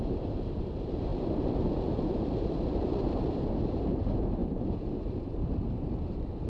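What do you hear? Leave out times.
Wind buffeting a camera microphone in paragliding flight.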